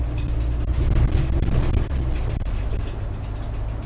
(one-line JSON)
{"title": "berlin, in the bus, station lindenstraße", "date": "2009-05-11 09:46:00", "description": "inside a city bus - automatic female voice station announcement of the next station stop\nsoundmap d: social ambiences/ listen to the people - in & outdoor nearfield recordings", "latitude": "52.51", "longitude": "13.40", "altitude": "36", "timezone": "GMT+1"}